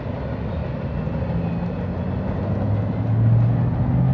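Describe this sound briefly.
Double-stack intermodal freight train passing close by.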